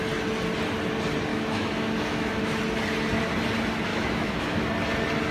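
Horizontal hydraulic cardboard baler and its feed conveyor running: a steady machine hum with several held tones over a noisy wash.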